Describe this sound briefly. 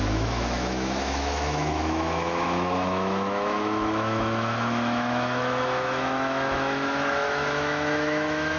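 BMW F80 M3's twin-turbo 3.0-litre S55 straight-six running on a chassis dyno.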